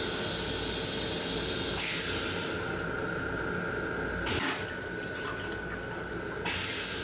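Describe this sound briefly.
LIRR M7 railcar toilet flushing after its push button is pressed.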